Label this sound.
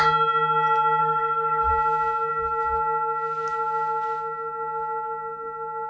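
singing bowl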